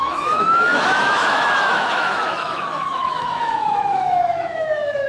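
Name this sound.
ambulance siren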